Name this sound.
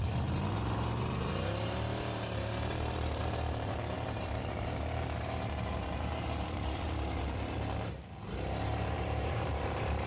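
truck engine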